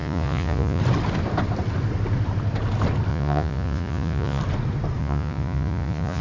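Boat's outboard engines idling with a steady low hum, with wind on the microphone and water along the hull, and a few light clicks.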